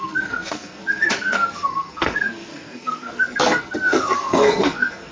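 A person whistling a string of short, sliding high notes to call a puppy, with a few sharp knocks in between.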